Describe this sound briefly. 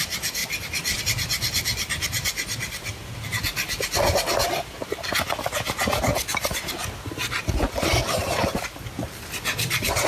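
A small hand tool scraping and filing a small piece of bone, shaping it for inlay work, in faint runs of quick rapid strokes. Now and then a few sharper clicks.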